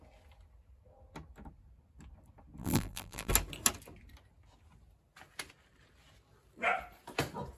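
Keys rattling and a key working the front-door lock, with a cluster of loud clicks and knocks as the latch turns and the door opens about three seconds in. About seven seconds in, a Bedlington terrier gives a short bark inside the house.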